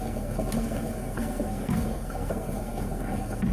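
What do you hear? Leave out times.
A metal spoon clinking against a ceramic mug as a sauce is mixed.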